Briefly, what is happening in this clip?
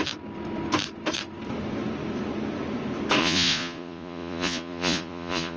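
MIG welder tack-welding the steel sheet panels of a Unimog cab.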